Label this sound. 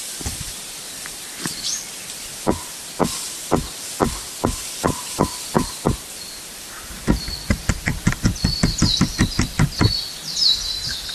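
hand saw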